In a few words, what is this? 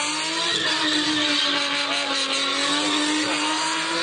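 drift car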